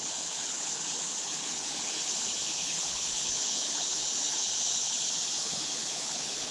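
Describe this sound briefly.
River current rushing over a riffle around a drifting kayak.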